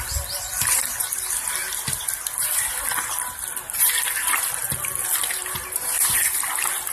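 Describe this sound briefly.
Wet squelching and squishing of a hand mixing meat pieces through thick masala paste in a clay pot, an irregular run of small slaps and squeezes.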